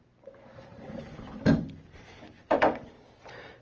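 Two short knocks about a second apart, then a fainter one, from hands working the controls of a round column drill-mill fitted with a quill wheel.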